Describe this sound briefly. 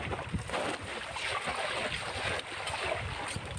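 Sea water splashing against a small fishing boat's hull, with wind on the microphone: a loud, steady rush of noise.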